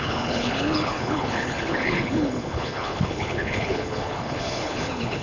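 Steady high-pitched drone of insects, such as crickets or cicadas, in overgrown grass and hedges, with scattered short bird chirps. A single sharp click comes near the end.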